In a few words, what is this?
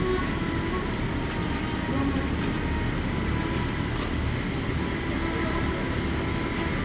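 violin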